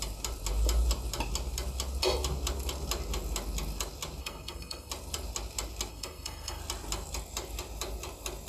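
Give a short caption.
Small oven's mechanical timer ticking rapidly and evenly as it runs down.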